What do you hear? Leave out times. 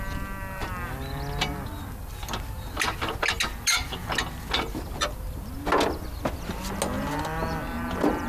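Cattle mooing.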